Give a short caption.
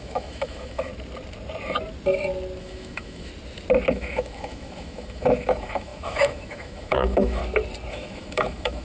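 Footsteps crunching and rustling through deep dry fallen leaves, with scattered sharp knocks.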